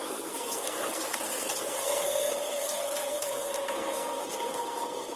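Stump shredder's toothed steel rotors tearing through tree stumps and roots: a dense, continuous crackle and grinding of splintering wood over a steady machine hum.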